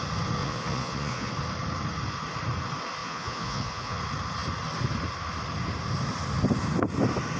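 Diesel engines of Hyundai hydraulic excavators running steadily, with wind noise on the microphone. A brief click about six and a half seconds in.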